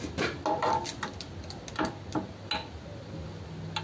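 A handful of sharp metallic clicks and taps, irregularly spaced, as pliers grip and work a small drain tap on a radiator's bottom tank.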